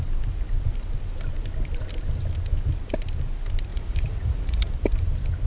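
Underwater sound as heard by a submerged camera on a coral reef: a steady low muffled rumble of moving water with scattered sharp clicks and crackles, and a couple of short low pops.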